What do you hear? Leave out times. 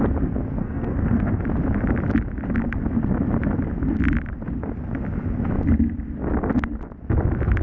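Wind buffeting the microphone on board a Nacra F16 racing catamaran under sail, with water rushing past the hulls. The noise surges and dips irregularly and is broken by occasional sharp hits.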